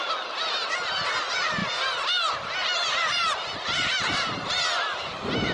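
A colony of black-tailed gulls calling overhead: many overlapping calls with no break, one loud call standing out a little over two seconds in.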